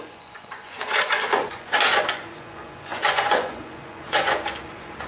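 Throttle and governor linkage on a 5 hp Briggs & Stratton engine being worked by hand. The metal rods, levers and spring click and rattle in short bursts about once a second.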